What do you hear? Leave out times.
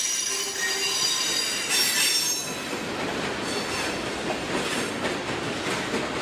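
Freight cars rolling past: steel wheels knocking rhythmically over rail joints.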